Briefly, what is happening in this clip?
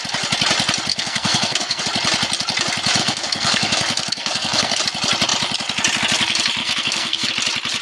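Old Petter diesel engine running steadily with an even chugging beat as it drives a chaff cutter, whose flywheel and blades chop green fodder.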